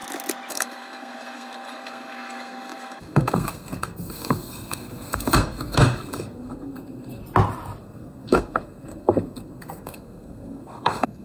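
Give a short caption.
A few computer-mouse clicks over a steady electrical hum.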